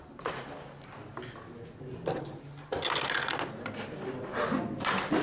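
Backgammon dice rattling and tumbling in a quick burst of clicks about two and a half seconds in, with single sharp clicks of checkers being set down on the board before and after.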